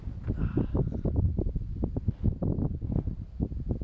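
Wind buffeting the microphone of a handheld action camera: a loud, uneven low rumble broken by many irregular knocks.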